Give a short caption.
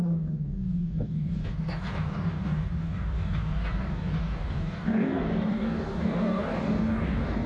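Launched roller coaster ride heard from the front seat: a loud, steady rumble of the train running on its track, with rushing air.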